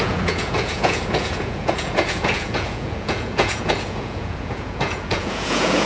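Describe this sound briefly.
Garratt articulated steam locomotive sounding its whistle.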